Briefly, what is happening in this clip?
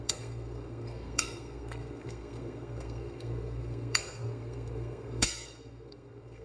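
Spoon stirring chicken wings through a wet spice marinade in a ceramic bowl, with about five sharp clinks of the spoon against the bowl.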